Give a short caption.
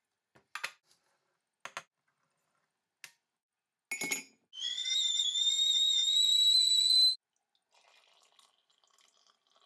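Red enamel whistling kettle handled with its lid, a few sharp clinks and knocks.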